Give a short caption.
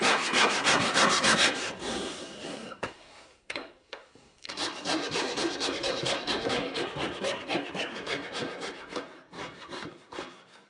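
Tenons being cut by hand in a walnut tabletop.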